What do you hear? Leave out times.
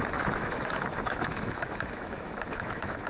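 Mountain bike rolling along a dirt forest trail: wind rushing over the handlebar-mounted microphone and the tyres running on dirt.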